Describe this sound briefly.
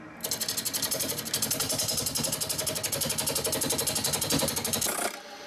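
A wood lathe spinning a dry bowl blank, believed to be carrot wood, while a hand-held turning tool cuts it, giving a continuous rough cutting noise. The cut stops for a moment several times as the tool is lifted from the wood.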